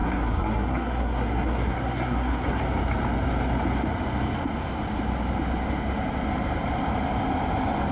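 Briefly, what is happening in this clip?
Heavy 8x8 trial truck's diesel engine working hard under load while climbing off-road.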